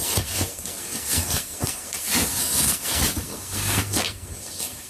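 Plastic clothes hangers clicking against each other and fabric garment bags rustling as they are handled, in a string of short irregular clicks and scrapes that die down near the end.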